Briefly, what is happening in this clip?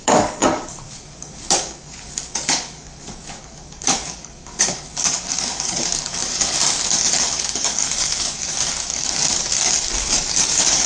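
Breakfast cereal being served: the box's inner bag rustling and cereal rattling into a bowl, with scattered knocks and clinks of dishes.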